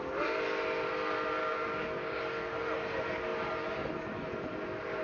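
Nickel Plate Road 765 steam locomotive's chime whistle held as one long multi-note blast, starting about half a second in, rising briefly into pitch and lasting about four and a half seconds, over the rumble of passenger cars rolling past on the rails.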